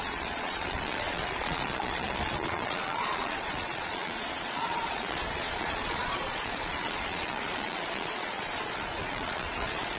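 Fast floodwater rushing steadily down a street, with two short, sudden, louder sounds about one and a half and two and a half seconds in.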